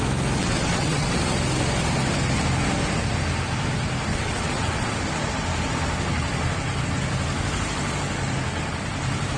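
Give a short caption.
Engine of a homemade tracked carrier built on a rice-harvester chassis, running.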